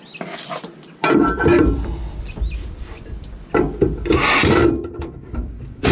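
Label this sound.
impact wrench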